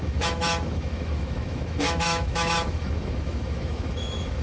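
Bus horn sounding in short toots, two quick ones and then three more, over the steady low drone of the bus engine heard from inside the cabin. A thin high beep starts near the end.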